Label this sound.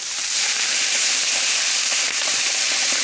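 sizzling meat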